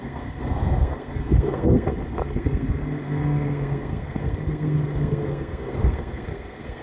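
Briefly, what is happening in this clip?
Quansheng UV-K5(8) handheld radio receiving railway-band traffic through its small speaker.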